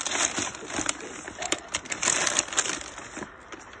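Bags of hamster food crinkling and rustling as a hand rummages through them, in a quick run of irregular crackles that dies down about three and a half seconds in.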